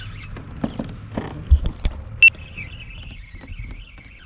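Sharp knocks and clicks of a fishing rod and spinning reel being handled on a plastic kayak while a hooked fish is being played, followed by a thin, wavering high whine.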